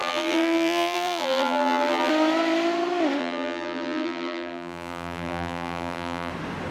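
A high-performance car engine accelerating hard through the gears: its pitch climbs steadily, drops sharply at two upshifts about one and three seconds in, then holds and stops about five seconds in. Steady background noise follows.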